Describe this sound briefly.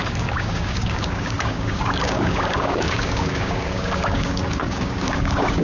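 Paddles of a war canoe crew stroking through the water, with irregular splashes and sharp knocks of paddles against the hull.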